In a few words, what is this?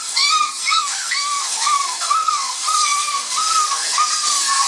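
puppy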